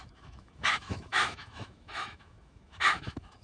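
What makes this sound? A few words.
dog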